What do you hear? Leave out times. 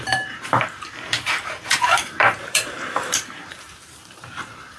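Chopsticks and spoons clicking and scraping against ceramic bowls during a meal, many irregular sharp clinks, with soft chewing and mouth sounds between them.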